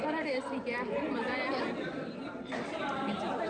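Indistinct chatter of several voices in a crowded restaurant.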